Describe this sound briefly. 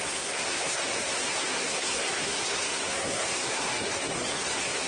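Hurricane-force wind and driving rain blasting a camera microphone: a loud, steady rushing noise.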